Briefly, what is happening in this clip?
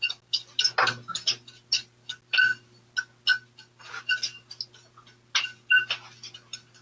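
Metal spoon tapping and scraping in a small nonstick saucepan as toasted panko breadcrumbs are scooped out and sprinkled.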